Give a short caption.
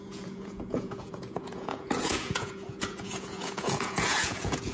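A trading-card blaster box being unwrapped and opened by hand, with its plastic wrap and cardboard tearing and crinkling in irregular bursts of rustling, and foil card packs handled.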